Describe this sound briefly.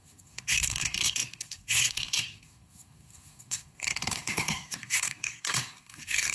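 Small knife blade shaving and scraping a dry white bar, in short gritty strokes that come in bursts with brief pauses.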